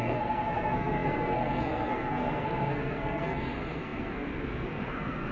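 Subway train running through the station: a steady rumble with a held high whine that fades about three and a half seconds in.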